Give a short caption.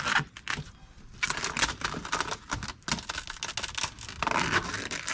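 Matte black vinyl wrap film crackling and crinkling as it is stretched and pulled by hand over a car door: a dense run of small cracks and rustles, with a couple of brief lulls.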